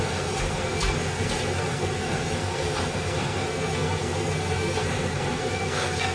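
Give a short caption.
Clams steaming in white wine in a stainless pot on a gas burner.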